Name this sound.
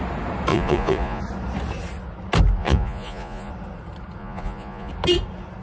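car horn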